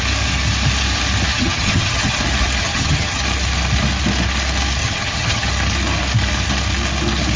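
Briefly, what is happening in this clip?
Onion and tomato masala frying in a wok over high heat, a steady sizzle.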